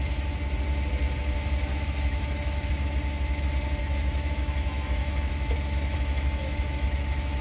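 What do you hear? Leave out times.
Boeing 737-800's CFM56 jet engines at taxi idle: a steady low drone with a constant thin whine above it.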